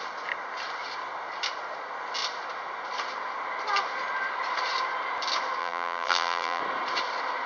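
Steady outdoor background noise with faint short ticks about once a second.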